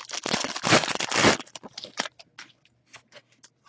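A 2015-16 Upper Deck Contours hockey card pack wrapper crinkling and tearing open for about a second and a half, followed by a run of light clicks and snaps as the cards are handled.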